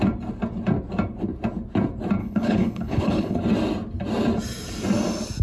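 Glass microwave turntable plate being turned and shifted by hand on its drive coupler and roller ring, scraping and knocking against the oven floor two or three times a second, with a longer rub and a sharp thump just before it cuts off near the end. The replacement plate is being test-fitted to see whether it is the right one.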